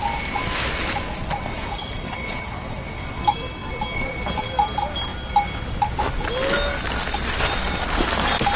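Metal bells on grazing livestock clinking and ringing on and off, with a single sharp click near the end.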